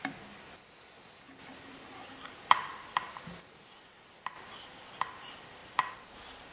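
Light clicks and knocks of a throttle slide and cable being handled and fitted into a Bing 54 carburettor: about eight irregular taps of metal and hard plastic, the loudest about two and a half seconds in.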